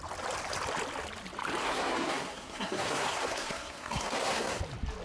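Hunters wading through flooded timber in waders: water swishing and splashing with each stride, in swells about once a second. A low wind rumble on the microphone comes in near the end.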